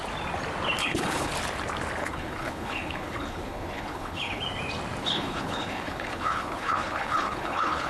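Pond-side ambience: birds call on and off over a steady faint background. About a second in there is one sharp plop as a small stone drops into the pond, sending ripples across the water.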